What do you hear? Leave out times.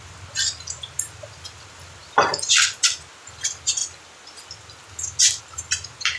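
Light clicks and clinks of plates and tableware on a wooden table as people eat by hand.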